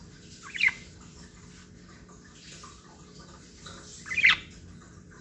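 Pet budgerigars giving two short chirps about three and a half seconds apart, with a couple of faint clicks just before the first.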